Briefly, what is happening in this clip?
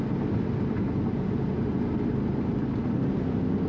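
2019 Jeep Grand Cherokee SRT's 6.4-litre HEMI V8 heard from inside the cabin, cruising with a steady low exhaust drone through valved mufflers.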